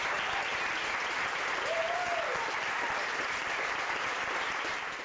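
Audience applauding steadily, with one voice in the crowd calling out a rising-then-falling cheer about two seconds in; the clapping stops abruptly near the end.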